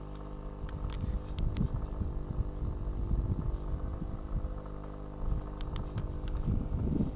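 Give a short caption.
An engine on the boat running steadily at an even speed, with wind gusting on the microphone and a few sharp clicks.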